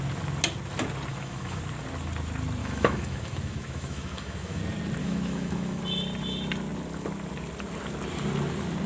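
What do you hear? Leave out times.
Chicken adobo with potatoes simmering and sizzling in a pan, with a few sharp clicks of the spatula against the pan.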